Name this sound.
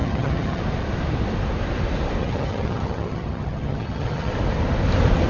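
ocean waves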